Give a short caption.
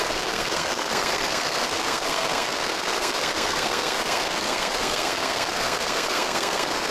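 Rain falling steadily.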